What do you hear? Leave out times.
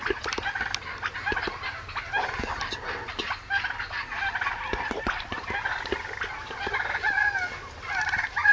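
Flock of wild turkeys calling close by.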